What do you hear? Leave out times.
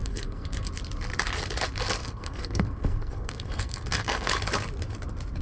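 Foil trading-card pack wrappers being torn open and crinkled by hand, with small clicks and the rustle of cards being handled.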